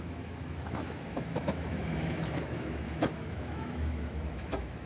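Plastic spreader working body filler across a car's sanded steel fender, with a scattering of sharp clicks as the blade meets the panel, over a steady low rumble.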